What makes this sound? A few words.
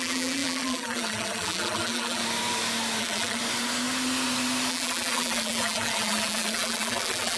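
tractor engine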